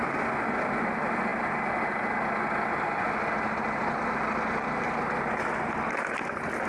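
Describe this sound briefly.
Steady rush of road and traffic noise from a moving bicycle.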